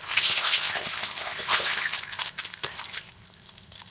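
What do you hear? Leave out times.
Hands churning and splashing in shallow muddy water and soft mud while groping for catfish. It comes in three bursts with short, quieter pauses between.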